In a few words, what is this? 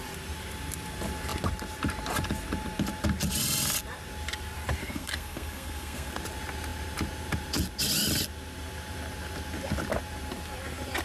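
drill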